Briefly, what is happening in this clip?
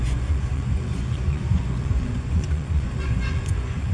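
Low, uneven outdoor rumble.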